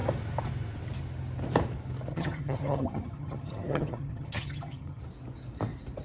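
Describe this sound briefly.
Water splashing and dripping in small, scattered bursts as a baby monkey is bathed, over a low, steady hum.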